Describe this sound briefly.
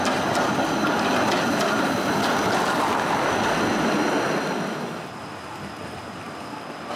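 Tram running on its rails.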